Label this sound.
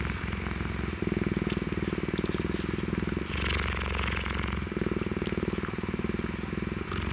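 cheetah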